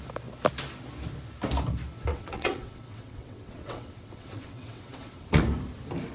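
Soft clicks and knocks of a bathroom medicine cabinet door being opened and handled, about half a dozen, the loudest knock about five and a half seconds in.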